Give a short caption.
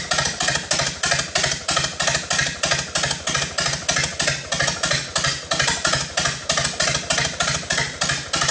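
1922 Fordson tractor's four-cylinder side-valve engine running with a rapid, even firing beat.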